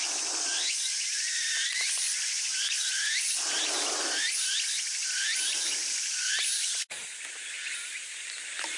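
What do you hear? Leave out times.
Summer insect chorus: a steady high-pitched shrilling laced with many short rising chirps.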